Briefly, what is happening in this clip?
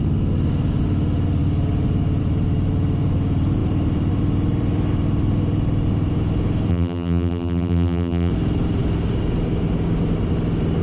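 Harley-Davidson Fat Boy Lo's V-twin engine running steadily, its pitch holding even with no revving.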